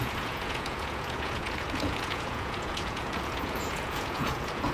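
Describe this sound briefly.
Steady heavy rain falling, an even hiss, with a few faint clicks of eating from a plate.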